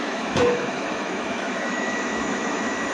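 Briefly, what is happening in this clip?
A eufy robot vacuum runs with a steady whirring hum.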